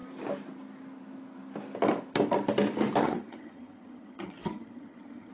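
Hinged black plastic door on the front of a bean-to-cup coffee machine being handled and swung open: a dense run of knocks and clatter, then a few lighter single clicks near the end, over a steady low hum.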